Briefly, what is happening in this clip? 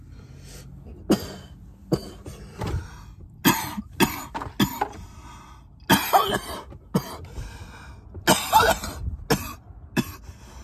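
A man coughing in a long fit after inhaling from a Delta-8 vape pen.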